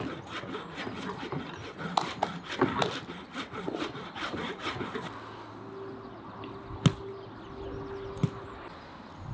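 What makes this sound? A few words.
hatchet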